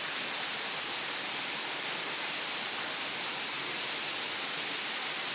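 Rainwater gushing from roof drain spouts and splashing onto the ground and concrete, a steady roar.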